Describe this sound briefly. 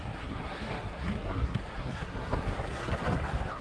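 Wind buffeting the microphone in uneven gusts over the wash of choppy sea water.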